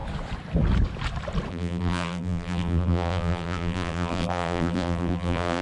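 Wind buffeting the microphone over sea water lapping against a small outrigger fishing boat, with scattered knocks of handling on board and a louder low thump about half a second in.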